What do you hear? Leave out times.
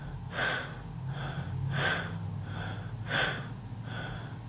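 A man breathing rapidly through his mouth in connected breathwork.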